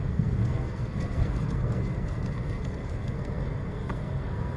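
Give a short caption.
Steady engine and tyre noise heard inside a moving car's cabin on a highway.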